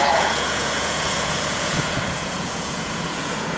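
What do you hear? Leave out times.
Distant jet engine noise from a Dassault Falcon 50 business jet on approach.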